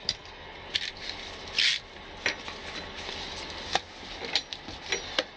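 Nylon strap webbing being pulled loose and handled: rubbing and swishing with scattered light clicks, the loudest swish about one and a half seconds in.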